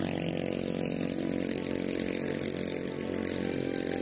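Road traffic: a motor vehicle's engine running steadily close by, with an even, unbroken drone.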